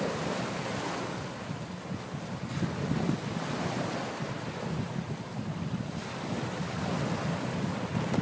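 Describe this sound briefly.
Small waves breaking and washing up the shore in a swelling, repeating rush, with wind buffeting the microphone as a low rumble.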